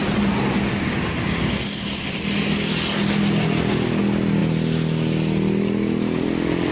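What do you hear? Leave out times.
Steady motor-vehicle engine noise whose pitch slowly rises and falls.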